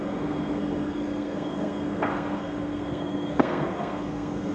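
A multi-rip circular saw line for plywood and its dust extraction running with a steady hum. Two sharp wooden knocks, about two and three and a half seconds in, come from cut plywood strips being handled.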